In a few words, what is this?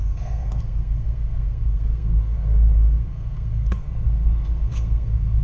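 phone repair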